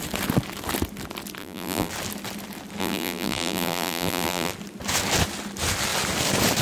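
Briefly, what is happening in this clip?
Plastic bubble wrap crinkling and rustling between the fingers.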